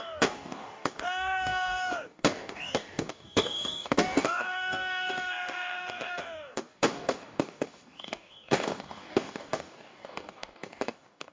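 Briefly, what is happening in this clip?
Fireworks going off.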